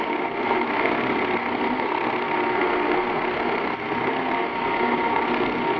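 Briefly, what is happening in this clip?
A film projector running: a steady mechanical whirring clatter with a constant high tone, unchanging throughout.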